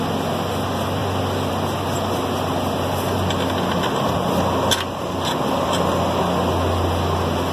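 A steady mechanical hum, with a few light clicks in the middle as the bolts of a new rubber drive shaft coupler are started by hand.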